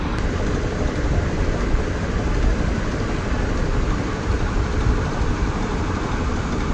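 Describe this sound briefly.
Rohu fish frying in hot oil: a steady, dense sizzle and crackle over a low rumble.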